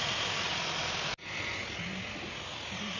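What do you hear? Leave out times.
Angle grinder grinding the weld at the corner of a stainless steel frame.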